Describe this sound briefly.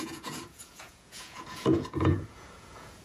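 Pencil scribbling rapidly back and forth on a bare hickory axe handle, marking the high spots to sand away so the axe head fits.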